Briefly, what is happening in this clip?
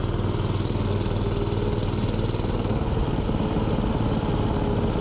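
Mini bike's small engine running steadily under throttle as it is ridden, a continuous drone.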